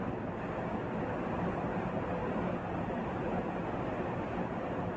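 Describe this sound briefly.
Steady rumble and hiss of a ship under way: the vessel's engine machinery droning with a constant low hum, mixed with wind and sea noise on the open deck.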